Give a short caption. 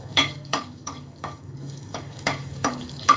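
Slotted metal spatula scraping the kadhai in a series of sharp strokes as a bay leaf and a cinnamon stick are stirred in hot oil, with a faint sizzle of the frying underneath.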